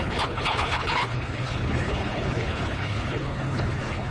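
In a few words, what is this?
motorcycle starter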